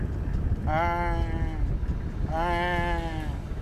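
Wind buffeting the microphone, with two long, slightly falling bleat-like calls about one and three seconds in, each lasting just under a second.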